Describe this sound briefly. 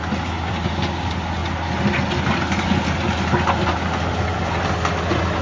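Diesel engine of a 2012 Bobcat T190 compact track loader running steadily while the machine drives on dirt.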